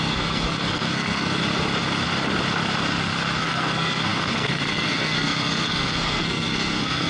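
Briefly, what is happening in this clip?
Off-road four-wheeler's engine running at a steady, even speed, with no rise or fall in pitch.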